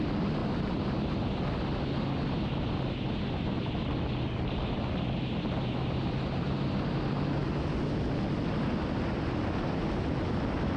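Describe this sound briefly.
Kawasaki Z750 motorcycle engine running at a steady cruise under loud, even wind rush on the microphone.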